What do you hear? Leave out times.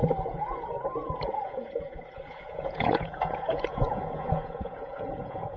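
Swimming-pool water splashing and gurgling as someone moves in it.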